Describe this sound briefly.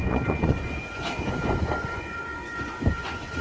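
GO Transit bi-level commuter train passing over a level crossing.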